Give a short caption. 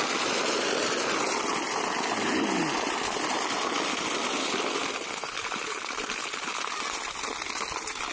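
Water splashing from two outlet pipes of a well pump onto the ground, the flow weakening after the pump is switched off.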